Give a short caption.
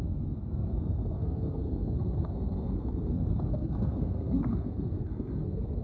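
Deep underwater ambience: a steady, low, muffled rumble of water, with faint bubbling gurgles now and then.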